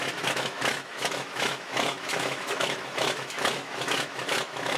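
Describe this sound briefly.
Cummins L10 inline-six diesel running at the exhaust stack, its exhaust pulses plainly separate at idle.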